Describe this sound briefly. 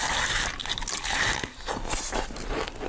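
Close-miked biting and crunching of a frozen block of basil-seed ice, with dense crackling bites and chewing throughout.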